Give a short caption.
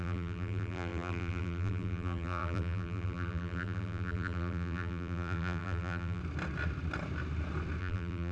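Several 450-class production race quads idling together at the starting gate, a steady low engine rumble with scattered clicks and knocks.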